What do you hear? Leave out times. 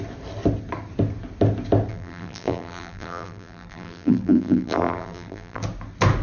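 Kitchen knives knocking on plastic cutting boards as potatoes and a carrot are sliced, in irregular single strokes.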